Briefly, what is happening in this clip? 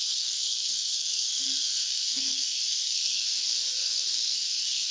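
Rattlesnake rattling its tail without pause, a steady high-pitched buzz.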